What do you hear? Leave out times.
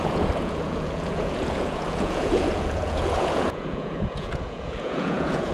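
Small surf washing at the shoreline, with wind on the microphone; a steady rush with no distinct events.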